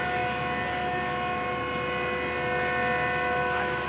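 Train horn sounding one long, steady blast of several tones together; it stops near the end.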